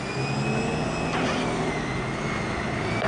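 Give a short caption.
Off-road 4x4 engines running at low revs, a steady low hum with a faint high whine that wavers up and down.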